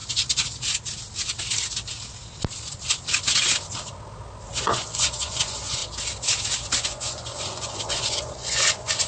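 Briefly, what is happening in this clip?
Gloved hands setting balls of bread-roll dough into a parchment-lined round cake tin.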